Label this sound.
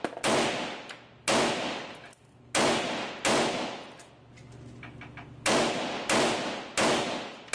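rifle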